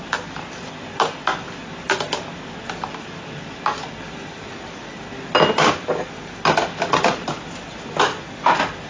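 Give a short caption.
A metal fork clinking and tapping against a mixing bowl and a plastic container in irregular strokes as pineapple pieces are added and the salad is stirred.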